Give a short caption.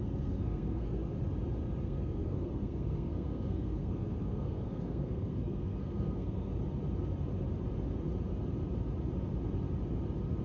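Steady low rumble of an Airbus A320-family jet airliner in flight, heard inside the cabin: engine and airflow noise with faint, even whining tones above it.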